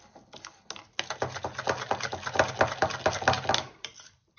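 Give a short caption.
A spoon stirring thick flour-and-apple-juice starter batter in a glass bowl: rapid clicks and scrapes of the spoon against the glass.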